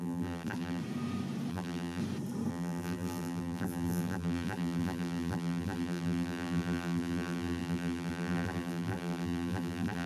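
Knife slicing garlic cloves on a wooden cutting board: irregular light taps of the blade against the board, over a steady low hum.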